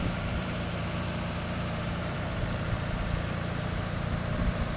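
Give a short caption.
John Deere 2755 tractor's four-cylinder diesel engine running steadily while it pulls a fertilizer applicator through the soil, with a few short clanks from the implement along the way.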